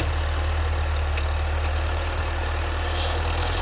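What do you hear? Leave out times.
Massey Ferguson 50E backhoe's Perkins diesel engine running.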